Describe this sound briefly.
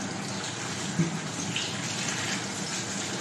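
Kitchen tap running steadily into the sink while a large watermelon is washed, with a few dull knocks against the sink.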